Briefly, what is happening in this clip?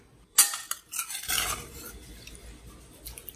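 A spoon clinks and scrapes against a cooking pan as raw prawns are put into the water and stirred.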